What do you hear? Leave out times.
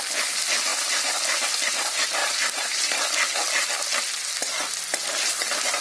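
Ginger paste frying in hot oil in a kadai: a steady sizzle with dense crackling, stirred about in the pan.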